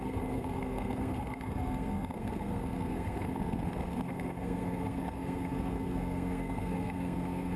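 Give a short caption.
Pontoon boat's outboard motor running under way at cruising speed, a steady engine tone over water and wind noise.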